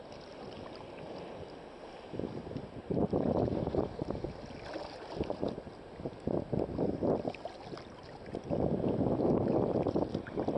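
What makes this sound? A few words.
water splashing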